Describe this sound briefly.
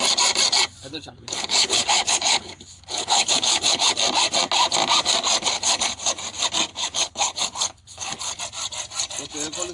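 Hacksaw cutting through a black drainage pipe in quick back-and-forth strokes.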